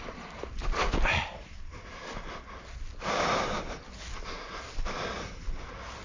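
Labrador retriever sniffing and breathing hard as it works a scent, in a few uneven rushes, the longest a little past halfway.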